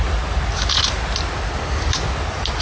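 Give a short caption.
Great spotted woodpecker pecking at pine bark.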